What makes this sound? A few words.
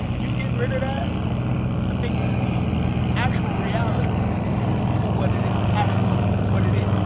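voices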